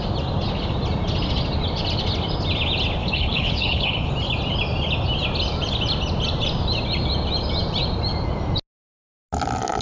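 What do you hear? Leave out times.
Milk pouring in a steady stream from one metal milk can into another. Before it, a stretch of birds chirping over a low steady background, broken off by a brief moment of total silence.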